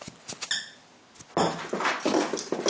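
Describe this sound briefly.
A dog at play.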